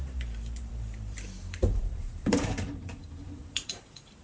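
Handling noise: scattered light clicks and knocks of an object worked in the hands, the sharpest about two seconds in, over a low steady rumble that fades out a little past halfway.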